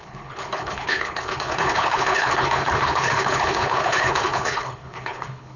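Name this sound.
sewing machine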